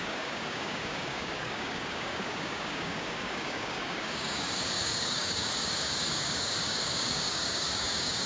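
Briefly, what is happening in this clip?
Waterfall, a steady rush of water falling over rocks.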